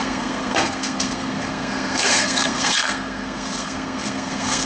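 Hands handling a cardboard phone box and its paper inserts: a light tap about a second in, then two short paper rustles around two and three seconds in, over a low steady hum.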